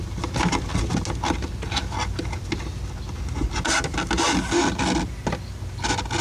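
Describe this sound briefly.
Hands and a shirt sleeve rubbing, scraping and knocking against a fibreglass boat panel while a bungee cord is worked through a small hole.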